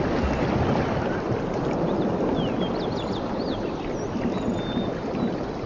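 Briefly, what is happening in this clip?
Outdoor ambience: a steady rushing hiss.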